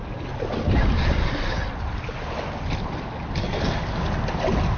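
Wind buffeting the microphone over lapping water, with a louder gust about a second in.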